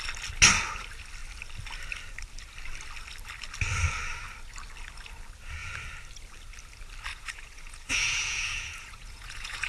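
Sea water sloshing and splashing against a camera held at the surface in a light chop, with a steady low rumble and several separate splashes of under a second each.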